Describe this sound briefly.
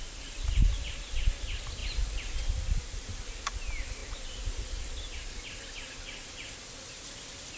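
Outdoor waterside ambience.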